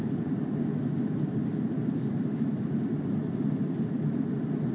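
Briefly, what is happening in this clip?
Steady low rumble of an airliner cabin in flight, engine and airflow noise heard from a window seat, during the descent before landing.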